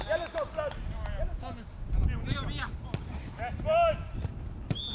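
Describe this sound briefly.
Footballers shouting and calling to each other during a passing game, with several sharp thuds of a football being kicked scattered through.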